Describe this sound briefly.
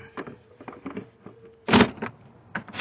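Battery-powered driver spinning bolts in.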